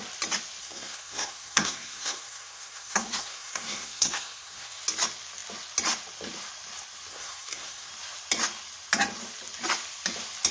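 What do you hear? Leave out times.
Chilies, lime leaves and chopped garlic sizzling in hot oil in a wok, with a steady hiss. A metal spatula scrapes and clacks against the pan as the mix is stirred.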